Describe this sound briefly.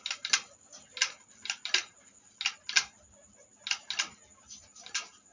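Guinea pigs moving about a wire cage with a plastic mesh floor.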